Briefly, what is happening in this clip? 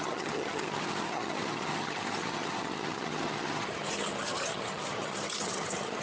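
River water running over stones, with splashing as a whole salmon is rinsed in the shallows.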